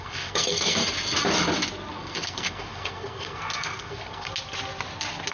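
Metal wire-mesh grill grate being set down and shifted on a stainless-steel barbecue trough, a rattling metal scrape loudest between about half a second and one and a half seconds in, followed by scattered light metallic clinks as it is adjusted.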